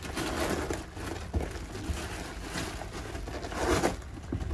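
Paper and plastic wrapping crinkling and rustling as a wrapped metal chandelier part is lifted out of a styrofoam packing tray. The rustle comes in irregular bursts and is loudest about four seconds in.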